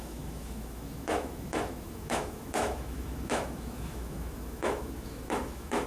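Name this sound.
marker tap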